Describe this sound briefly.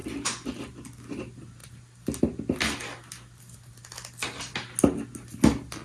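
Clicks, taps and rustling of needle-nose pliers, wire and a metal crocodile clip being handled on a workbench as the clip is crimped onto the wire.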